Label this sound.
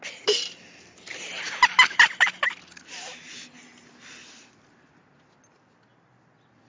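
swing chain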